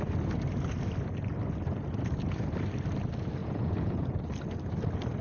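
Steady wind buffeting the microphone, with sea water washing against the hull and bamboo outrigger floats of a small outrigger boat.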